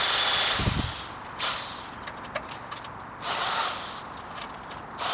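MacAllister MPS750S-2 electric pole saw running in short bursts as it cuts oak branches. There are three bursts: a longer one at the start, a brief one about three and a half seconds in, and another near the end.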